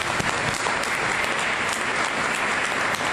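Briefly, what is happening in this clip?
A congregation applauding: steady, dense clapping from many hands.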